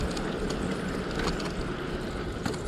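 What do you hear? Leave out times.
Riding a bicycle: steady wind and tyre noise on the rider's camera microphone, with scattered light clicks and rattles.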